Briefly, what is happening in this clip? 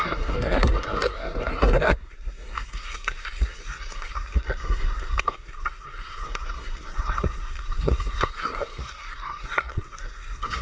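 Muffled water noise picked up by a camera submerged in shallow sea: sloshing and bubbling with a steady low rumble and scattered clicks and knocks.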